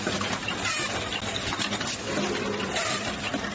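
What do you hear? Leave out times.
Automatic LED bulb assembly machine running: a dense mechanical clatter of small clicks and rattles over a steady low hum.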